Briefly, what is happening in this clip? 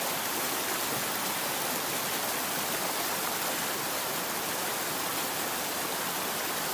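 Rushing water of a Himalayan mountain stream: a steady, unbroken rush.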